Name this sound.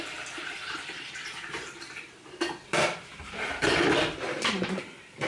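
water, dishes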